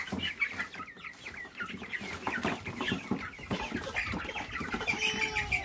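A flock of five-week-old meat chickens peeping and cheeping constantly as they are lifted and packed into a crate, with many quick high calls overlapping.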